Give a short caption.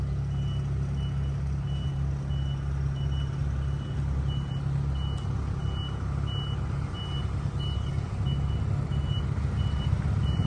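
Light flatbed truck's engine running as it reverses.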